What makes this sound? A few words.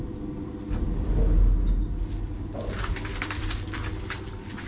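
elevator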